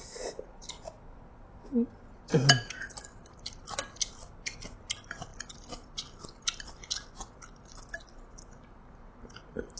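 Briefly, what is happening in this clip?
A person chewing and slurping noodles and soup, close to the microphone, with many small wet clicks and a few short slurps.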